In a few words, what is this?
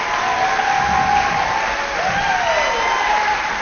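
audience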